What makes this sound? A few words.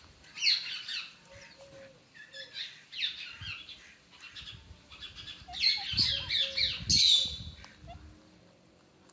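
parrot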